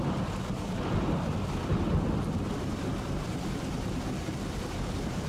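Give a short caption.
Steady heavy rain with thunder rumbling again and again.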